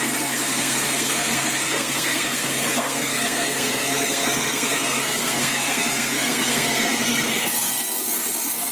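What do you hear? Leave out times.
Large vertical band saw running and sawing a bengkirai log.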